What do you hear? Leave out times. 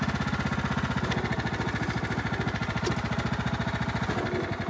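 Craftsman lawn tractor's engine running steadily with evenly spaced firing pulses.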